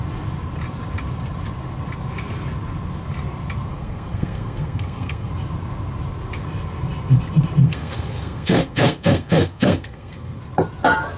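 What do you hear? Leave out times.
Light clicks, taps and scrapes of a small metal pick and fingers working on a breaker switch panel, irregular and spaced out.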